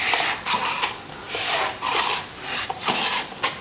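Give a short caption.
Craft knife cutting excess wallpaper along a spatula held against the skirting board: several soft, scratchy strokes.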